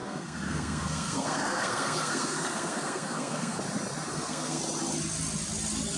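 Heavy diesel trucks passing on a highway: engine noise and tyre rush, swelling loudest about one and a half seconds in as a truck goes by, with a steady low engine drone coming up near the end.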